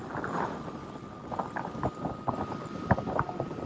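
Small open boat under way: the steady running noise of its motor mixed with wind and water, a faint steady whine through the middle, and scattered short sharp knocks.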